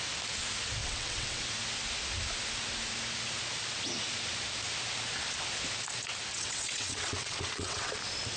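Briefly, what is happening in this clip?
Steady outdoor hiss of creekside ambience.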